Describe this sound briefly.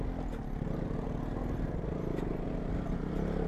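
KTM Duke 200's single-cylinder engine running at low speed on a rough, rocky dirt track, a steady low drone with a few faint clicks.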